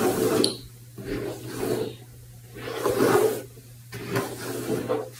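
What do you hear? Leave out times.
Long straight hair being smoothed through with the fingers and a comb: about four soft rustling swishes.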